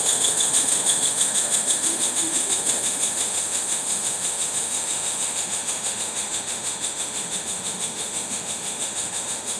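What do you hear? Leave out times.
Live-steam Ruby model locomotive chuffing rapidly with a hiss of steam.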